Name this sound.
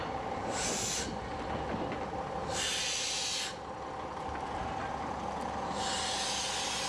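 machinery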